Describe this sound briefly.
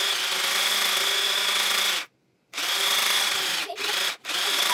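Electric hand blender with a whisk attachment running, whipping butter in a plastic bowl.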